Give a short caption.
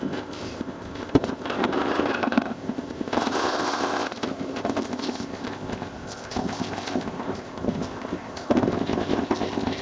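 Alpine slide sled running at speed down a fiberglass track, a continuous rough rushing and rumbling noise that keeps going the whole way down to the braking run at the bottom.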